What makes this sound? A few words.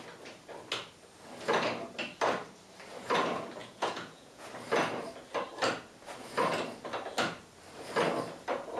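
hand crank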